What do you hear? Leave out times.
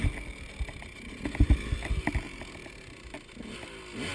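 KTM 200 XC two-stroke dirt bike engine revving up and down as it climbs a rough trail, with sharp knocks from the bike hitting rocks and roots.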